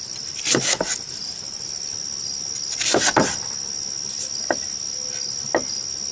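A knife cutting a fresh beet on a cutting board: about eight sharp knocks of the blade, irregularly spaced, a pair of them near the end. Crickets chirp steadily and high-pitched underneath.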